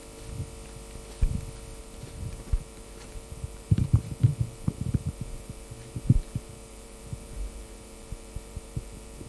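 Soft low thumps and bumps, scattered and clustered around the middle, over a faint steady hum: microphone handling noise in a quiet hall.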